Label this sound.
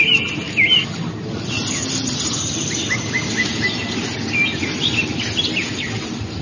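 bird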